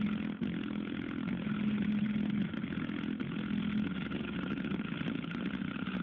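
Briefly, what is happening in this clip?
Bass notes played loud through a subwoofer speaker that distorts heavily, so the shifting bass line comes out as a harsh, engine-like buzz: a bad-sounding bass speaker.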